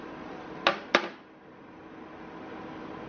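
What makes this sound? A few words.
frying pan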